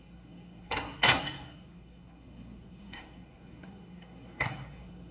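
A skillet knocking against the stove's iron grate and a silicone spatula tapping the pan: a pair of sharp knocks about a second in, the loudest, then lighter ticks and another knock near the end, over a low steady hum.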